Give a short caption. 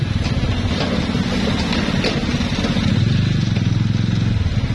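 Motorcycle engine and road noise heard from the rider's own bike at low speed in stop-and-go traffic, a steady low rumble that swells and eases as the throttle opens and closes.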